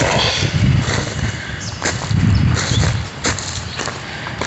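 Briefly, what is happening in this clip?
Footsteps on dry dirt and wood-chip mulch, an uneven series of soft steps with a few sharp clicks scattered through.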